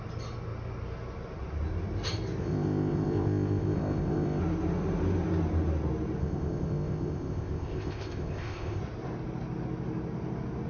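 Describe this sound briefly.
Onboard a NovaBus LFS CNG city bus: its Cummins ISL-G 8.9 L six-cylinder natural-gas engine runs with a steady hum.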